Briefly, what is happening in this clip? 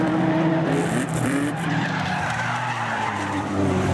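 Several banger racing cars' engines revving as they race round a shale oval, the pitch rising and falling as they accelerate and lift, with tyres skidding.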